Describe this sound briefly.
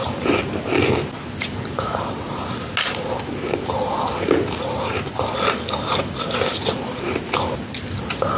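Crispy, soft freezer frost being bitten into and crunched right at the mouth, with many sharp crunches at irregular spacing.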